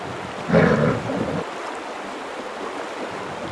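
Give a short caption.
Two brown bears play-fighting in water: steady water noise with two short growls.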